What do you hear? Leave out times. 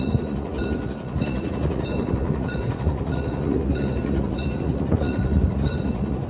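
Saxon VII K narrow-gauge steam tank locomotive hauling its train, its exhaust beating in a steady rhythm over the rumble of wheels on the rails.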